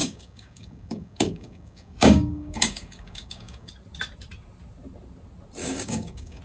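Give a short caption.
Mini stapler, opened flat, driving #10 staples through 3D-printed plastic mounts into a plasterboard wall.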